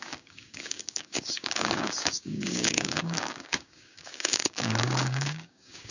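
Plastic crinkling and rustling with scattered sharp clicks and taps, from disc cases being handled and shuffled.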